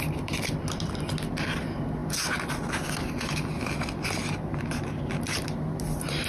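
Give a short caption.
Australian polymer banknotes being handled and counted out by hand: light crinkling and flicking.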